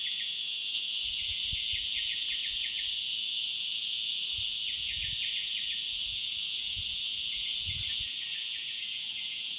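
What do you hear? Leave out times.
Forest insects with a steady, continuous high-pitched drone.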